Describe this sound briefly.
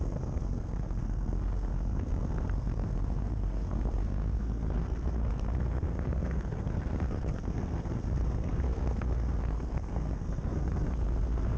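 Motorcycle riding at speed, heard from a camera mounted low beside the front wheel: a steady heavy low rumble of wind on the microphone mixed with engine and tyre noise.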